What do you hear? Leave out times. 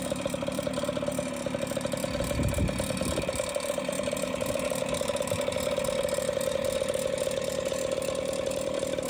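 1998 Yamaha RT100's small single-cylinder two-stroke engine idling steadily on its stand, with a fast, even exhaust beat.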